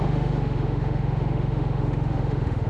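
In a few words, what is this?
motorcycle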